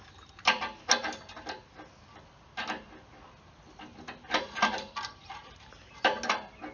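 Irregular metallic clicks and clinks of a wrench working a brass compression fitting as a plastic air line is tightened onto a compressor's unloader valve. The clicks come singly or in quick pairs about every half second to a second and a half.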